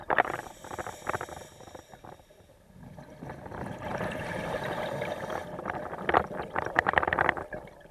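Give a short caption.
Scuba diver breathing through a regulator: steady hissing in-breaths alternate with crackling bursts of exhaled bubbles, several breath cycles in a row.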